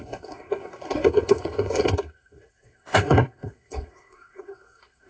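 Hands working at a turntable's center spindle and its bearing housing: a quick run of small clicks and rattles of metal parts. Then comes one loud, sharp knock a little over two and a half seconds in, followed by a few faint ticks.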